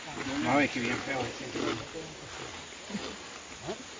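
Men's voices, indistinct, with one drawn-out call rising in pitch about a second in and quieter talk after it.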